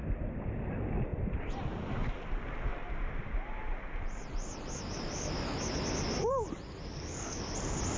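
Waterfall and rapids rushing close by, with wind buffeting the microphone. A high hiss joins about halfway, and a short voice-like call is heard about two-thirds of the way in.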